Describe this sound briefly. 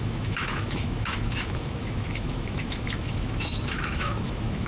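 A cat eating wet food from a plastic tray: irregular small smacking and chewing clicks, several in quick runs, over a low steady hum.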